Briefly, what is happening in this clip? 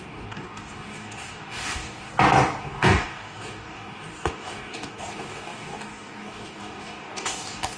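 Hard metal and plastic parts being handled and set down, such as wall-mount hardware and tools. Scattered clinks and knocks.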